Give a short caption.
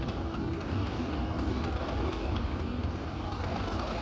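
Class 37 diesel locomotive's English Electric V12 engine running as the locomotive rolls past and away, the sound slowly fading.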